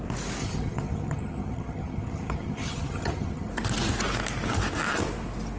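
Cardboard capsule box and paper leaflet being handled: scattered clicks and short rustles, busiest about four to five seconds in, with the loudest knock near the end.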